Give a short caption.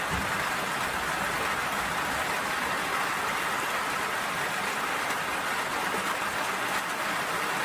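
Steady rain falling, an even hiss of many drops.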